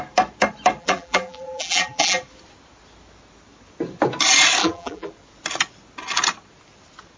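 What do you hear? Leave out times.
Bricklayer's steel hand tools working fresh mortar on a brick soldier course.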